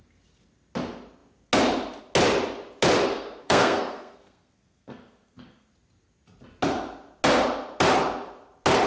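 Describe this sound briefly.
Wooden mallet striking a wooden-handled timber-framing chisel, chopping waste out of a bridle-joint slot in a four-by-four rafter.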